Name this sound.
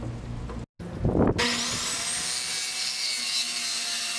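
power saw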